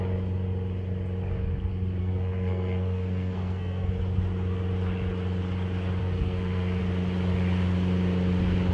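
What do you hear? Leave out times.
An engine running with a steady low hum that slowly grows louder, over a constant wash of noise.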